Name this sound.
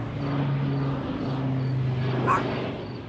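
dog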